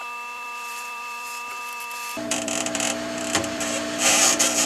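Hot air rework gun blowing on a PC motherboard to melt the solder, a steady hum with a thin whine. About halfway through, scraping and rubbing starts up and grows louder toward the end as components are worked loose from the board.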